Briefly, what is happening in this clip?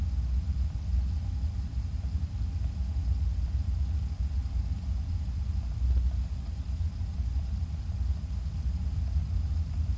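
Steady low rumble of engine and airflow noise inside the cabin of a Boeing 737-800 on final approach, heard from a window seat over the wing.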